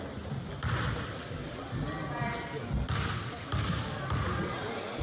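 Basketball bouncing on a hardwood gym floor during a free-throw setup: one bounce about half a second in, then four dribbles about two-thirds of a second apart in the second half. Each bounce echoes in the large hall over a low murmur of voices.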